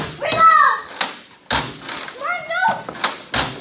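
Children's short excited shouts and squeals, with about five sharp thuds or knocks among them.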